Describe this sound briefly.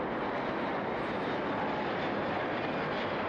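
Airbus A380's four jet engines running at full power as it climbs out after takeoff: a loud, steady jet rumble with a faint tone sliding slowly down in pitch.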